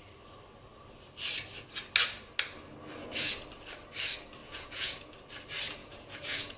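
Kitchen knife slicing a tomato on a cutting board: a run of short cutting strokes, about one every three-quarters of a second, with two sharp taps of the blade on the board about two seconds in.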